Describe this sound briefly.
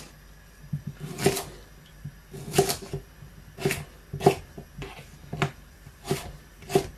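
Kitchen knife cutting red potatoes into chips on a plastic chopping board.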